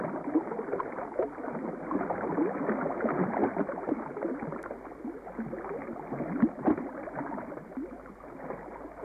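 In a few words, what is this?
stream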